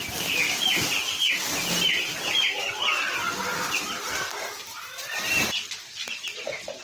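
A flock of chicks under two weeks old peeping: many short high chirps overlapping, thinning out about five seconds in.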